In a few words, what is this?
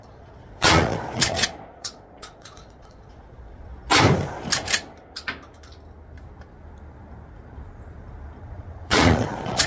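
shotgun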